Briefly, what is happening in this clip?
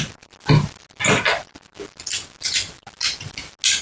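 K'nex plastic rods and connectors clicking as they are handled and snapped together.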